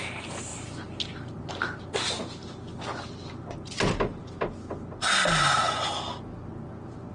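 A door shutting with a sharp click, then about a second later a long breath out, a sigh.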